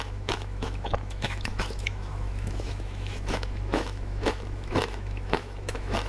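Close-up chewing and crunching of crushed ice dusted with matcha powder: rapid, sharp crackling crunches, several a second, with a steady low hum underneath.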